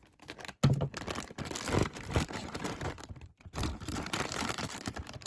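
Plastic packaging crinkling and rustling as it is handled, in three stretches with brief pauses between.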